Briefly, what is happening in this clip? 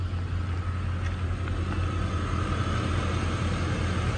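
2002 Chevrolet Silverado 1500's Vortec engine idling steadily under the open hood.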